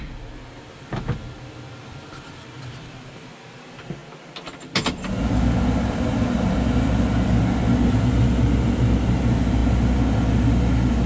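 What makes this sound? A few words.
tractor engine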